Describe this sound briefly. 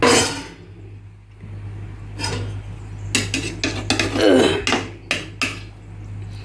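Metal spoon stirring in a metal cooking pot of bitter gourd curry: a handful of separate clinks and scrapes against the pot.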